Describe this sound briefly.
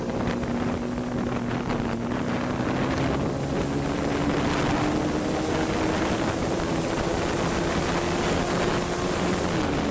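Motorcycle engine accelerating hard through the gears, with wind rushing over the microphone.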